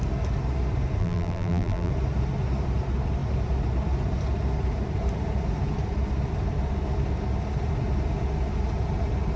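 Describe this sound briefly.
Inside the cab of a Land Rover Defender 90 300Tdi pickup on the move: the 2.5-litre four-cylinder turbodiesel running steadily at cruise, with road and wind noise.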